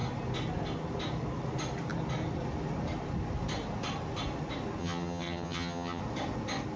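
Metal lathe running with a truck drive shaft's universal-joint yoke turning in its chuck and steady rest: a steady mechanical hum with irregular sharp metallic clicks, about two a second.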